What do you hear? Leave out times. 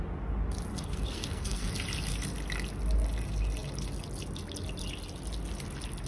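Hot water poured from a plastic jug into a stainless steel pot of dry spaghetti and chopped vegetables.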